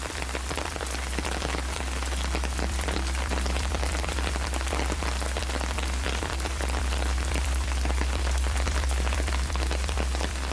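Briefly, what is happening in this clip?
Rain falling steadily on stone paving and steps: a dense, even hiss with close drops ticking.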